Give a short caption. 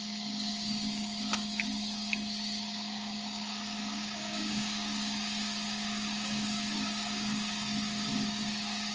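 Yihua 858D hot-air rework gun blowing steadily.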